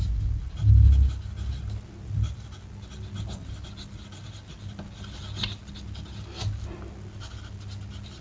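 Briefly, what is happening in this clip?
Fountain pen nib scratching faintly across ruled paper as a sentence is written.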